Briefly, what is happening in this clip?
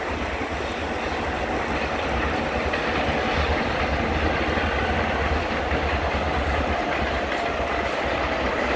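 An approaching train of EMD GP38 diesel locomotives and freight cars. There is a low engine rumble with rail and wheel noise, growing steadily louder as the train draws near.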